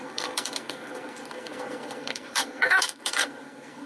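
Hands working modelling dough in a plastic Play-Doh mould: a few short clicks and taps, with the loudest cluster about three seconds in.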